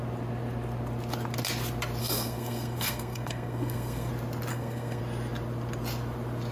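A few light clicks and rattles of small metal parts being handled while carburetor parts are worked on, the sharpest about one and a half seconds in, over a steady low hum.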